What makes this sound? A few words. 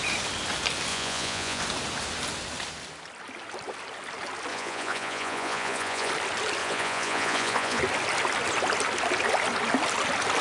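rain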